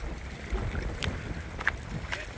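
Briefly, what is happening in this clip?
Wind buffeting the microphone as a fluctuating low rumble, with a few faint sharp clicks scattered through it.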